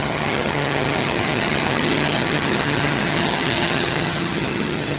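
WAP-4 25 kV AC electric locomotive and its passenger coaches passing close by: a steady rumble of wheels on the rails with a low hum running underneath, loudest around the middle.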